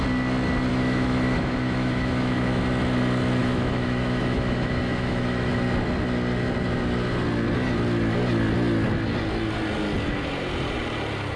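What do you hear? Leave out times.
An engine running at a steady pitch.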